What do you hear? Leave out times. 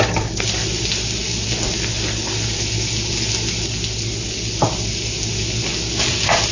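Chicken of the woods mushroom strips and garlic sizzling as they fry in a frying pan. A utensil clicks and scrapes against the pan as they are stirred.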